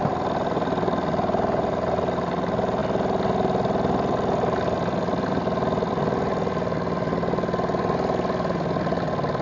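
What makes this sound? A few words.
outboard motor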